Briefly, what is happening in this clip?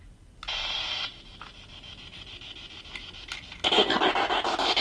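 SB7 spirit box switched on.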